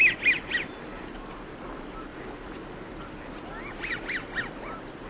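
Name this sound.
duck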